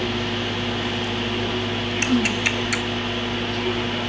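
Steady hum and hiss of a fan or air conditioner in the room, with four light clicks in quick succession about two seconds in.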